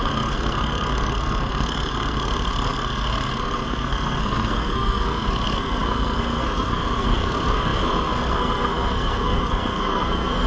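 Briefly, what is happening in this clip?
ATV's single-cylinder engine running at a steady cruising speed while riding a snowy trail, an even drone with a constant whine and no revving.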